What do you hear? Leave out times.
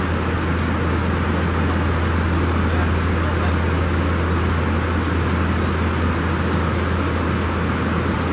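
Steady cabin noise of an Airbus A320-200ceo airliner in cruise, heard from a forward seat: an even engine drone and airflow hiss over a strong low hum.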